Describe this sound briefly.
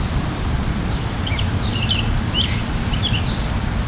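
Birds chirping in short, scattered high notes, a few at a time, over a steady low outdoor rumble.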